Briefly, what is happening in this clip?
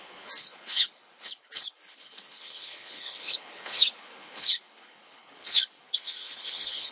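A baby macaque's calls: many short, high-pitched squeaks in irregular clusters, broken by a few longer shrill cries.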